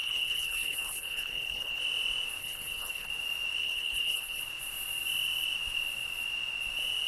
Gabrovtsi, Veliko Tarnovo, Bulgarien - Nature Night Concert
Cigales (and other insects?) in the village of Gabrovtsi.